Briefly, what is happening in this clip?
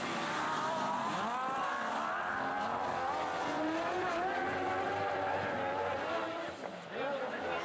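Several speedway sidecar outfits' engines racing, their pitch rising and falling over and over as the riders work the throttles through the turns.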